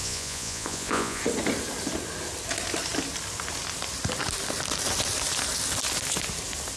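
Blended red chili spice paste sizzling in oil in a wok, with a steady hiss and scattered sharp pops and crackles as it spatters. The pops come most often between about four and six seconds in.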